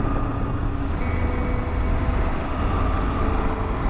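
Motorcycle cruising at road speed: a steady rush of wind and road noise over the drone of the engine, heaviest in the low end.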